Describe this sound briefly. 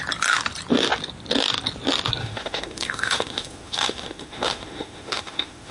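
Chewing and crunching of crispy roasted pig skin (lechon), an irregular run of sharp crunches.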